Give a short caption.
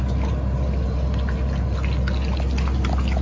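Dogs eating from stainless steel bowls: scattered small clicks and wet lapping sounds over a steady low hum.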